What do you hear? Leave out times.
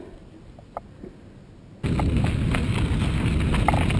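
A few faint clicks and one sharp click.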